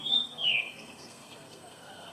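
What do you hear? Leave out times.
Outdoor ambience with scattered short high chirps and faint distant voices.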